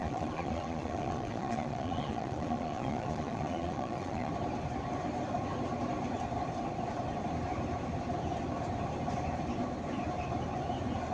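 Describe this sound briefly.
A broiler shed full of chickens: many small calls from the flock throughout, over a steady mechanical hum.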